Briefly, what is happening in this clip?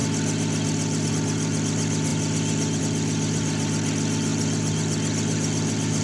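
Steady, unchanging drone of an aircraft's engine heard from on board, with a fine rapid pulsing over a low hum.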